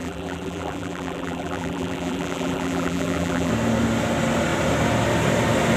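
WAP-7 electric locomotive approaching on the adjacent track, its running noise of wheels on rail and a low steady hum growing steadily louder as it nears.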